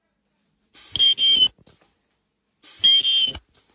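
Filter bag top welder making two weld cycles, about a second in and about three seconds in. Each is a shrill, steady high tone with a hiss, lasting under a second, after a brief softer lead-in, as the collar is welded onto the top of the filter bag.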